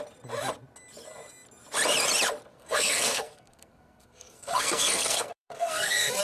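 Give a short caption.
Scale RC rock crawler's electric motor and geared drivetrain whining under throttle as it climbs over rocks.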